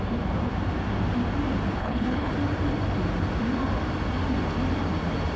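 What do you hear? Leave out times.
A train running on rails with a steady rumble.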